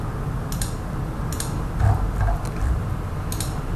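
Several faint computer mouse clicks, a second or so apart, as sketch lines are selected one by one.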